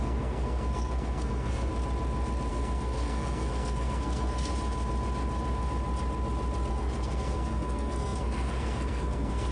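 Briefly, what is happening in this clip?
Class 661 diesel locomotive, an EMD two-stroke V16, running steadily under way, heard from inside the cab: a loud low engine drone with a steady high whine above it and scattered faint knocks from the running gear on the track.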